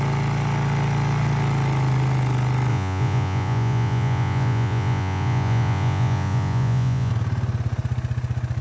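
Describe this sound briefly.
ATV engine running while riding a woodland trail, its pitch rising and falling with speed.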